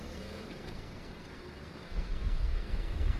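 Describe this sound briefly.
Street traffic at an intersection.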